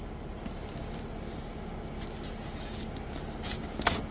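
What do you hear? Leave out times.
A box of coilovers being opened and unpacked: scattered knocks and clicks of handling.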